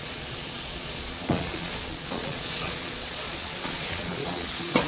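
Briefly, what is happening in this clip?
Kobe beef steak sizzling on a hot steel teppanyaki griddle, a steady hiss, with three sharp clinks of the chef's metal spatula and knife striking the griddle as the steak is cut up.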